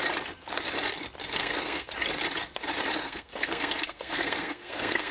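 Post hole reamer's scraper blades scraping soil from the sides of an 8-inch post hole as the reamer is turned, widening the hole to 12 inches. A gritty scrape in a steady rhythm, with short breaks about every three quarters of a second.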